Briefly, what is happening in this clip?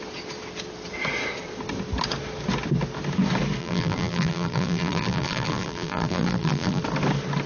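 Hands working a plastic trim cover and dashcam mount into place at a car's headliner: irregular light clicks, taps and scrapes of plastic, over a faint steady hum.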